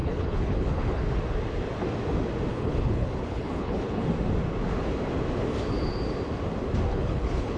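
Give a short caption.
ICF passenger coach running along the track: a steady rumble of wheels on rail.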